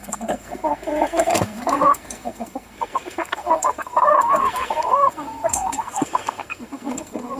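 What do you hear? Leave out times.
A flock of backyard chickens clucking while they feed.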